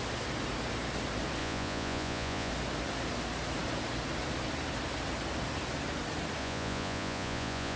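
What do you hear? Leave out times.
Steady rush of falling water from an indoor water park's fountains and wall spouts pouring into the pools, an even hiss that does not change.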